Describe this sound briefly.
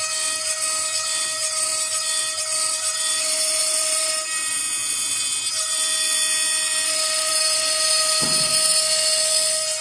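AccTek AKG1212 CNC router spindle running at high speed with a steady whine, its small bit milling a groove in fibreboard.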